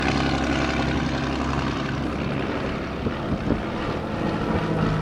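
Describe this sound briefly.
Propeller engine of a replica Fokker D.VII biplane droning steadily in flight, its pitch drifting slightly as the aircraft manoeuvres.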